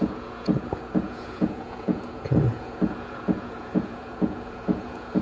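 Sur La Table dual-boiler espresso machine's pump pulsing while the steam wand heats milk: a short low thump about twice a second over a faint steady steam hiss.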